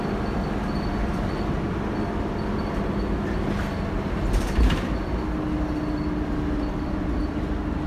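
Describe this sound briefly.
Dennis Dart SLF single-deck bus under way, heard from inside the saloon: its diesel engine and Allison AT545 automatic gearbox being driven hard, with road noise and body rattles. The engine note changes pitch several times.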